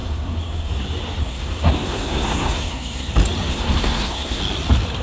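BMX bikes riding a dirt-jump line: a hiss of tyres rolling on packed dirt that swells from about one and a half seconds in, with a few sharp knocks from the bikes about one and a half, three, and four and a half seconds in.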